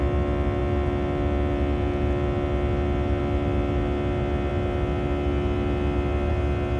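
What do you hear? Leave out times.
Airbus A319's wing-mounted turbofan engine running at climb power, heard inside the cabin: a steady drone with a deep rumble and a set of steady humming tones that hold unchanged throughout.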